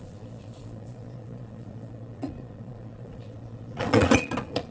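Dishes clattering in a stainless steel sink as mugs and cups are picked up and set down among the pile: one light knock, then a short burst of clinks and knocks about three and a half seconds in, over a steady low hum.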